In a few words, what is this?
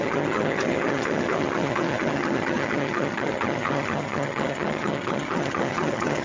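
briquetting machine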